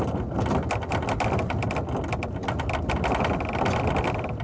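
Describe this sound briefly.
Rattling and clattering of a moving bus's interior over a low engine rumble, with a faint steady tone.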